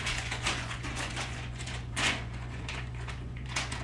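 Dry dog kibble being scooped and handled for a puppy's dinner: irregular rustling and rattling in short bursts, with a louder burst about halfway through and another near the end, over a low steady hum.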